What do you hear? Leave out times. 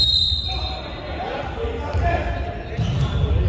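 A basketball bouncing on a hardwood court, mixed with players' voices, echoing in a large sports hall, with a few short high-pitched squeaks.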